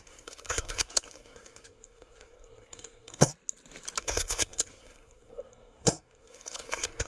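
Snow Wolf KAR98K spring-powered bolt-action airsoft rifle fired three times, about three seconds apart, each shot a sharp crack. Between shots come clusters of smaller clicks and dry-grass crackling.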